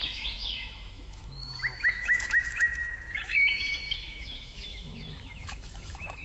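Birds singing and chirping, with a quick run of short, repeated whistled notes about one and a half seconds in and further chirps and whistles through the rest.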